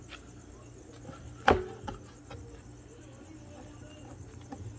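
A kitchen knife cutting garfish chunks on a plastic cutting board. There is one sharp knock of the blade on the board about two seconds in, and a few lighter taps around it.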